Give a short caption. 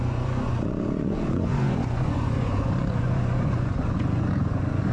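Yamaha WR450F's 450 cc single-cylinder four-stroke engine running under load, its pitch rising and falling with the throttle. Scattered short knocks come through alongside it.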